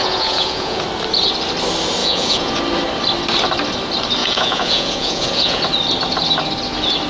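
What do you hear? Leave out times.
Small birds chirping and twittering continually, with a few sharp clicks through it.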